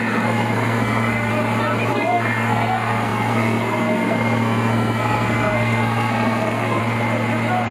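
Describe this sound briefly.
Fire truck engine running at a steady speed to drive its water pump, a constant low hum, under the shouting and chatter of many people.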